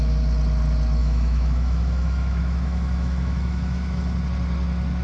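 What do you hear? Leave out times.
Log truck's diesel engine running steadily to drive its hydraulic log crane, with a whine that slides slowly in pitch as the crane works.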